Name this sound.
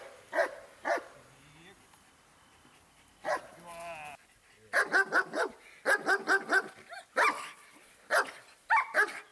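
dog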